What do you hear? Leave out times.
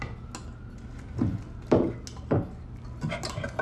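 Forks and a serving spoon clinking and scraping against plates and a metal pot during a meal: scattered light clicks at irregular intervals over a low steady hum.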